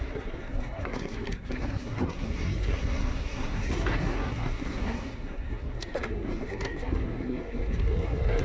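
Mountain bike riding over a bumpy dirt singletrack, heard with wind rush on the microphone. The bike gives off a string of clicks and rattles over the bumps, and a steady mid-pitched whine fades out in the middle and comes back near the end.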